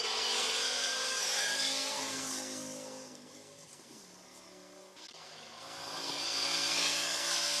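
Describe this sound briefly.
Rally cars at full throttle passing on a gravel stage.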